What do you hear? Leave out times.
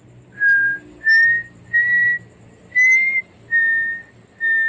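A series of six short, clear whistled notes, each held on one pitch: the pitch rises a little over the first four notes and falls back over the last two.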